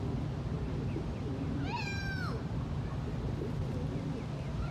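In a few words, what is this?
gull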